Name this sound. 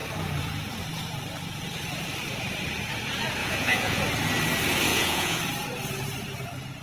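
traffic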